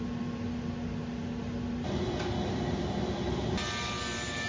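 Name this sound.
miter saw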